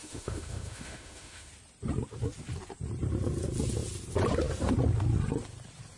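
Lions growling in a fight over a kill: the dominant male warning the rest of the pride off the carcass. It comes in rough bursts, the loudest about two-thirds of the way through.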